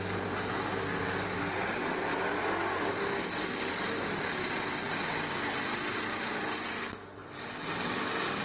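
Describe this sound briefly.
Demolition derby car engines running and revving.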